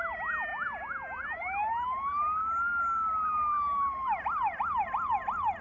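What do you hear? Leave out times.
Sirens of two fire engines on an emergency run, overlapping and switching between a slow rising-and-falling wail and a fast warbling yelp.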